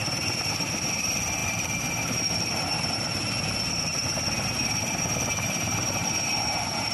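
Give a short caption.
Sikorsky/Erickson S-64 Air-Crane firefighting helicopter hovering low over water with its snorkel down, its twin turbine engines and rotors running loud and steady.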